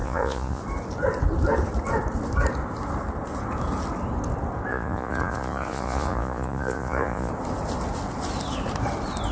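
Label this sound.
guinea pig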